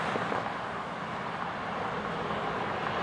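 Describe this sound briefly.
Fire engine approaching along a road.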